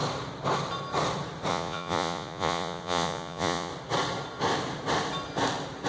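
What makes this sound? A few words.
steam locomotive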